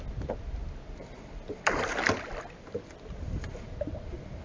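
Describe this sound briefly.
Irregular clunks, knocks and scraping of gear being handled in an aluminium fishing boat as a carpeted deck hatch is lifted and a storage compartment is rummaged through.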